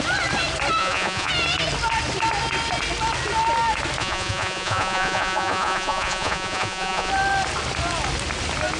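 Background chatter of several people talking at once, none of it clear words, with a few sharp clicks.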